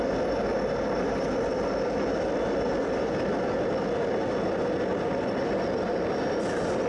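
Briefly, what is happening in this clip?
Steady wind and road noise from riding along a highway shoulder.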